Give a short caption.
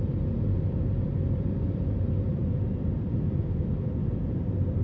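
Steady cabin noise of a jet airliner climbing after takeoff: an even rumble of engines and rushing air heard from a window seat over the wing, with a steady hum running through it.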